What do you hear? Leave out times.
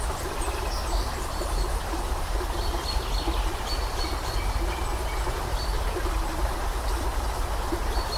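Creek water running steadily over rocks, with scattered short, high bird chirps.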